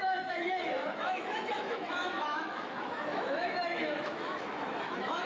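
Speech only: several voices talking over one another, indistinct chatter.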